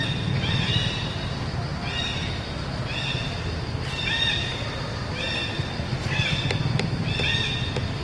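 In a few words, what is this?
bird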